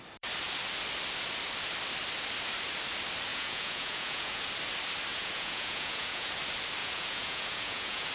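Steady static hiss, like white noise, that cuts in abruptly about half a second in after a moment of faint room tone and holds at one level.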